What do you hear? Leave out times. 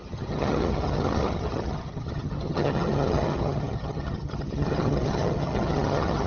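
Skis scraping and hissing over snow through a run of turns.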